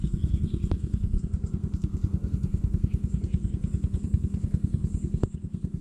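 A small engine chugging steadily at about nine beats a second, with a sharp click about a second in and another near the end, after which it is slightly quieter.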